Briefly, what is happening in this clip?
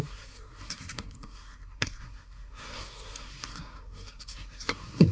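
Small clicks, taps and scrapes of metal carburetor parts being handled and pried apart on a paper-towel-covered bench as the stuck fuel-pump diaphragm is peeled off. A few sharper knocks stand out.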